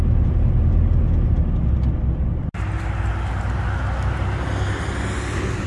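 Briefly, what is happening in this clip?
Steady low rumble of engine and tyres heard inside a pickup's cab while driving on a snowy road.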